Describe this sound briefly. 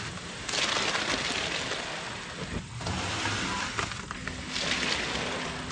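Rough scraping and rubbing strokes of a hand tool working wet concrete, coming in bursts with short pauses between them.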